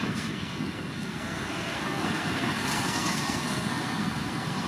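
Steady low rumble of passing ships' engines and wash on harbour water, with some wind noise.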